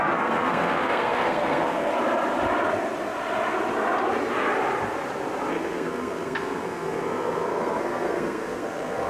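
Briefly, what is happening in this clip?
Jet aircraft flying overhead: a steady, continuous engine sound heard from the ground.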